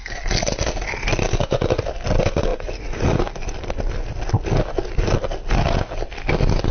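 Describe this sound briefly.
Close-miked biting and chewing of frozen matcha ice, a dense unbroken run of crisp crunches and crackles as the hard ice breaks between the teeth.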